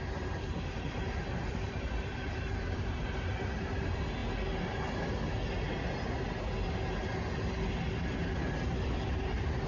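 Empty Herzog rock hopper cars of a freight train rolling past at speed: a steady rumble and rattle of wheels on the rails, with a thin steady tone over it.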